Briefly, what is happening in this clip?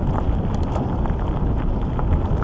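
Mountain bike riding over a loose gravel and dirt trail: a steady rumble of tyres on stones and wind on the microphone, with scattered clicks and rattles from stones and the bike.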